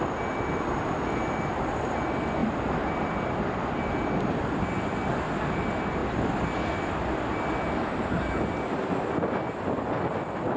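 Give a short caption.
Steady rumble of heavy traffic and diesel engines, with a high reversing or warning beeper sounding in regular pulses throughout.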